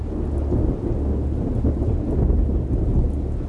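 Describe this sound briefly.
Thunderstorm: deep rolling thunder over steady rain.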